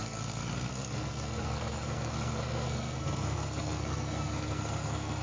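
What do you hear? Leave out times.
Mahindra Arjun Ultra 555 tractor's diesel engine running hard under load as the tractor tries to drive out of deep paddy-field mud where it is stuck.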